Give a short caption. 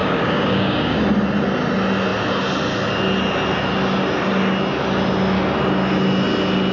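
Douglas DC-6A's four Pratt & Whitney R-2800 Double Wasp radial piston engines and propellers at takeoff power as the airliner takes off and climbs out overhead.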